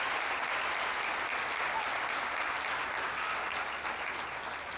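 Audience and graduates applauding, many hands clapping together, the applause slowly dying away toward the end.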